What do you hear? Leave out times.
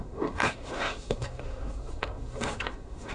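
Handling noise from cables, a DC barrel plug and small circuit boards moved about on a tabletop: light scattered clicks and rubbing.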